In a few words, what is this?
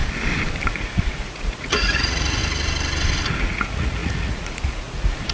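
starter motor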